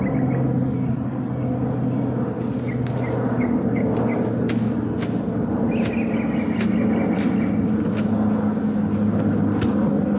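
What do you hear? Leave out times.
Fuel gurgling as it is poured from a plastic jerrycan into a backpack brush cutter's tank.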